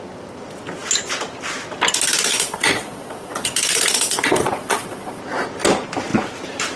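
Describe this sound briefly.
Socket ratchet wrench clicking in short bursts.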